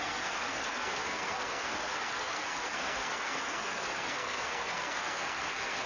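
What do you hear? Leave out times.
Large audience applauding steadily, the claps merged into one dense, even sound.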